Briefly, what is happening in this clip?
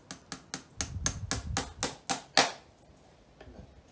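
Farrier's hammer tapping nails into a horse's hind shoe.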